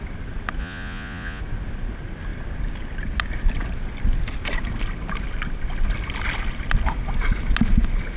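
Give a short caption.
River water splashing and lapping close around an inflatable tube drifting downstream.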